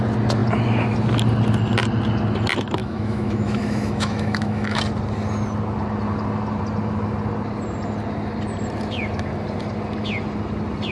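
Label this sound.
ambient hum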